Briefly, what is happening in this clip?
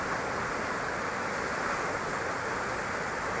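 Muddy floodwater spilling over a river weir and churning into white water below it: a steady rushing hiss.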